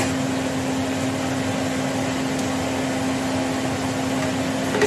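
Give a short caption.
A steady machine hum with occasional sharp metal clicks and knocks from hand tools worked around a refrigerator's compressor and copper pipes.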